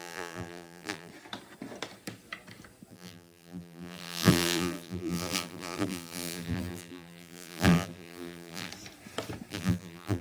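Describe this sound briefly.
Handling noise close to a laptop's built-in microphone: scattered taps, knocks and clothing rustle.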